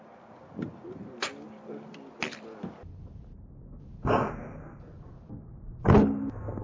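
PCP air rifle being handled and fired: a few light clicks, then two sharp shots about two seconds apart, the second the louder.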